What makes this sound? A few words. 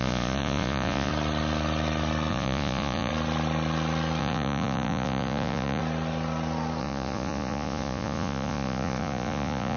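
tractor engine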